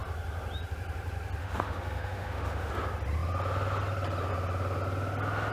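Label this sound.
motorcycle engine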